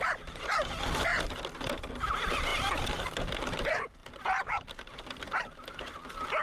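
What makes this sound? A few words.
dog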